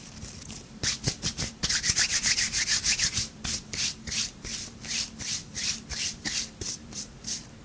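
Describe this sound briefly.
Hands crushing a pile of dry hard-soap shavings with a crunch.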